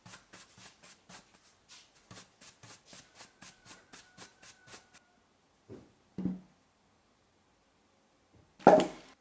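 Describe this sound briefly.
Stiff paintbrush scrubbed back and forth over charred wood while brushing on a dark finish.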